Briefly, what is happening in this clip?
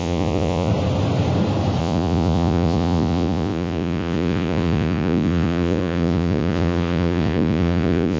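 Canadian National freight train's cars rolling by loudly, with steel wheels squealing on the rails.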